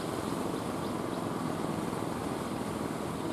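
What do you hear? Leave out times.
Small engine of an outrigger fishing boat running steadily as the boat comes in.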